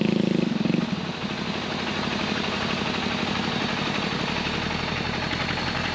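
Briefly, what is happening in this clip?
Toyota Land Cruiser 80 Series engine running as it drives slowly along a dirt track.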